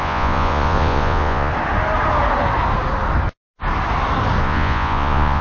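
Wind buffeting the microphone, with rolling road noise, while riding an e-bike. The sound cuts out to silence for a moment about three seconds in.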